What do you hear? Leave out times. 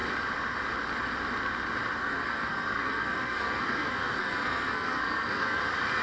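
Vehicle driving noise: steady engine and road noise that grows gradually louder.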